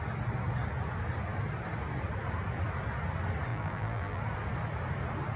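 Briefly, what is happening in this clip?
Steady low outdoor rumble with faint, scattered high chirps of small birds.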